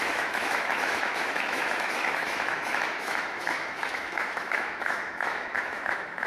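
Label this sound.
table tennis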